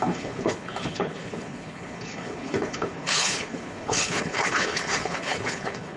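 A silicone spatula stirring simmering caramel sauce in a metal pot, with irregular scrapes and soft taps against the pan and a brief louder scrape about three seconds in.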